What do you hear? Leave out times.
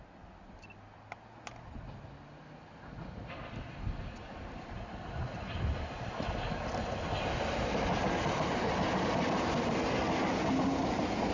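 Gatwick Express Class 442 electric multiple unit passing at speed.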